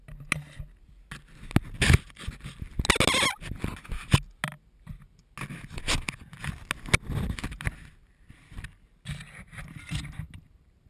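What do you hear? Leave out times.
Snowboard gear and the camera handled in the snow: irregular rustling and scraping.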